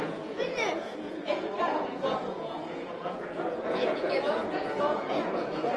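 Many people talking at once around dinner tables: a steady hubbub of overlapping chatter in a large room.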